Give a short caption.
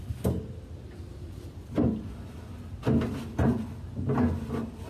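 Metal grill grates rattling and knocking as a hand rubs them down with an oiled rag.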